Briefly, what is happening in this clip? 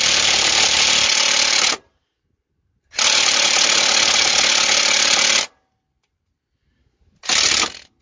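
Cordless 1/2-inch impact wrench hammering on a Honda J-series crank pulley bolt.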